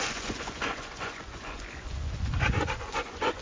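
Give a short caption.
German wirehaired pointer panting, with soft rustling footsteps through dry grass.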